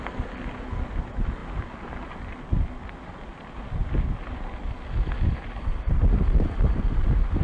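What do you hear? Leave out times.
Wind buffeting the microphone of a bike-mounted camera during a fast mountain-bike descent, with many short knocks and rattles from the bike running over a rocky, sandy trail.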